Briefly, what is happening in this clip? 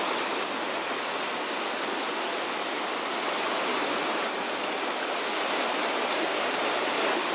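River rapids: whitewater rushing steadily over rocks.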